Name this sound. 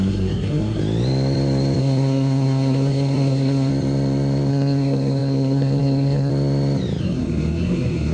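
motorcycle exhaust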